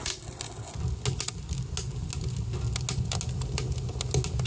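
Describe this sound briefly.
Wood stove fire crackling with scattered sharp pops.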